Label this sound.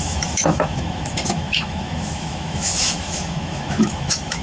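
spoon and bowl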